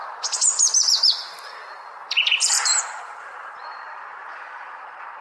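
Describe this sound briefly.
Songbirds singing.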